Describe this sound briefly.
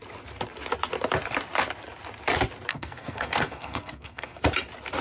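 Plastic doll packaging being handled and worked free, giving a string of irregular sharp clicks and snaps.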